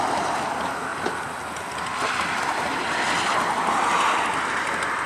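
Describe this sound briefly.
Motorcycle engines idling with an even, knocking beat.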